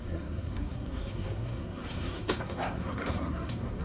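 Pit bull mix sniffing and licking up close, a few short wet snuffling sounds, most of them about two seconds in and again near the end.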